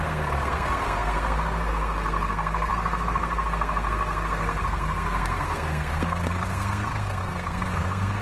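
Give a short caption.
GAZ-66 truck's engine revving up and falling back again and again as it crawls off-road, with a few short knocks.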